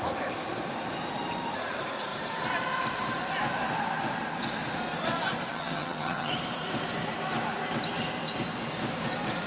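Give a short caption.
Live indoor basketball play on a hardwood court: the ball bouncing as it is dribbled and players' sneakers squeaking in short bursts, with voices echoing in the hall.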